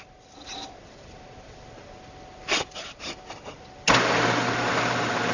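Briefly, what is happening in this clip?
Benchtop drill press motor winding down.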